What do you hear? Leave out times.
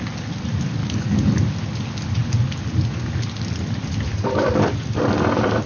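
Heavy, steady rain hissing down.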